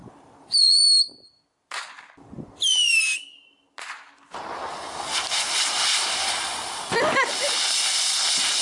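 Two short whistling fireworks about two seconds apart, the first a high, nearly level whistle, the second falling in pitch. Then a ground fountain firework sprays sparks with a steady loud hiss.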